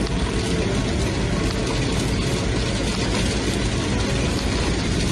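Inside a car driving through heavy rain: steady engine and tyre rumble on the wet road, with rain hitting the windscreen and roof.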